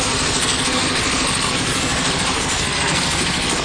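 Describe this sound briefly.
Coconut-husk decorticating machine running, shredding husks into coir fibre: a loud, steady mechanical din with a dense rattle and a steady hum underneath.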